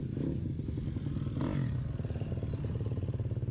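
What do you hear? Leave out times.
Yamaha dirt bike engine being ridden on a motocross track.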